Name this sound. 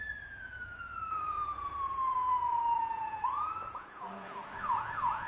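siren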